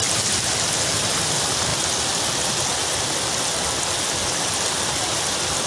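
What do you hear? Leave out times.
Heavy monsoon downpour: a dense, steady, even hiss of rain pouring onto waterlogged ground.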